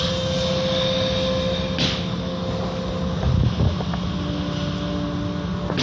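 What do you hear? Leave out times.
Automatic car wash heard from inside the car: water spraying and pouring over the windshield while the wash machinery runs with a steady hum.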